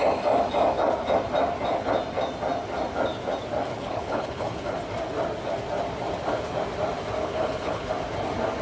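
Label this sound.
model train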